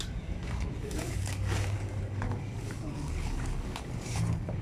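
Irregular footsteps crunching through dry weeds and debris, with scattered crackles and snaps over a low rumble.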